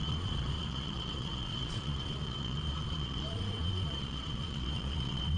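Steady high-pitched insect trilling, like a cricket, over a continuous low rumble from a model freight train's wagons rolling past.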